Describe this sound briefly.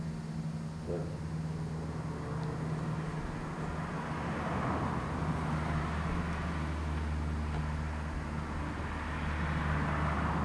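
A steady low mechanical hum.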